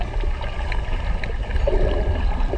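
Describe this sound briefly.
Underwater ambience picked up by a submerged camera.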